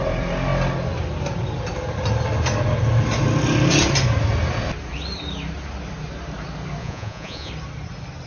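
Eggs frying in hot fat in a large wok-like pan: steady sizzling with many sharp spatter pops, loudest about two and a half to three and a half seconds in. It cuts off abruptly about four and a half seconds in, leaving a low rumble and two short chirps.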